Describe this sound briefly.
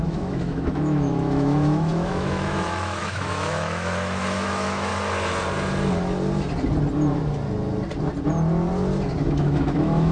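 Turbocharged Subaru EJ22 flat-four engine of a rally car, heard from inside the cabin, revving up and falling back again and again as the car accelerates, shifts and lifts.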